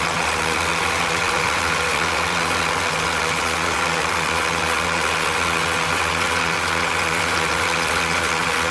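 A steady, unchanging hum made of several held tones over a light hiss.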